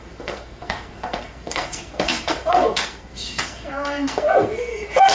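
Footsteps on a hardwood floor coming closer, about two to three steps a second and growing louder, followed by voices with a loud exclamation near the end.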